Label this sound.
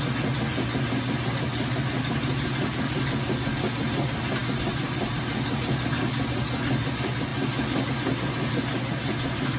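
washing machine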